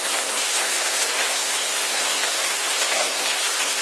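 Steady rain falling: an even, unbroken hiss of drops.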